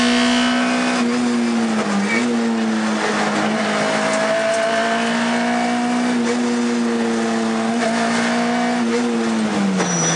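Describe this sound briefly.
Škoda Felicia Kit Car rally car's four-cylinder engine at full throttle, heard from inside the cockpit.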